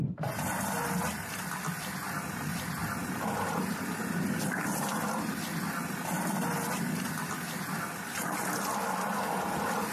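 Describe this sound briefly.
Water running from a bathroom sink's lever tap into the basin.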